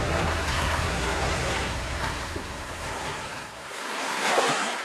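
Water lapping and washing against a boat's hull over a low steady hum. The hum cuts off about four seconds in, and a louder wash of water follows near the end.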